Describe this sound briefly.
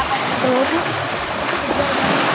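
Small sea waves washing steadily onto a sandy beach in shallow water, with faint voices mixed in.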